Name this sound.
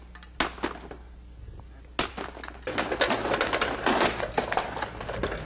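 vacuum cleaner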